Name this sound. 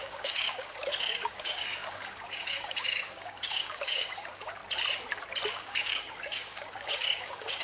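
woodpecker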